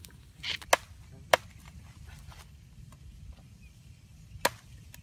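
A large knife chopping through snakes laid on a leaf on the ground. There are three sharp chops: two about a second in, roughly half a second apart, and one near the end.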